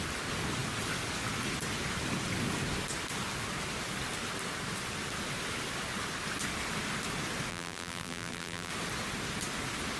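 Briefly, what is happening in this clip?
Campfire crackling: a handful of sharp pops scattered over a steady hiss.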